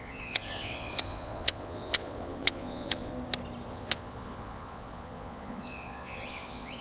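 Flint struck with a steel striker: nine sharp clicks at about two a second, stopping about three and a half seconds in, throwing sparks onto charred amadou tinder. Small birds chirp faintly in the background.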